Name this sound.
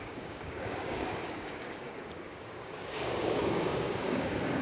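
waves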